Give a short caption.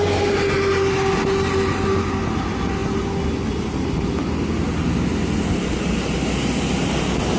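Highway traffic going by: a steady road rumble of passing vehicles.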